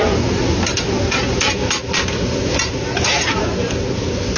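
Two metal spatulas chopping and scraping thin-sliced steak on a flat-top griddle: sharp, irregular clacks of steel blade on the steel plate over a steady sizzle of the meat frying.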